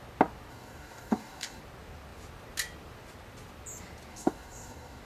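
Wooden chess pieces being picked up and set down on a wooden chessboard: about six short, sharp clicks at irregular intervals.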